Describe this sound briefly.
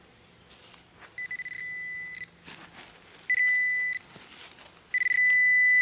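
Handheld metal-detecting pinpointer giving steady high-pitched beeps, which signal metal in the soil at the dig hole.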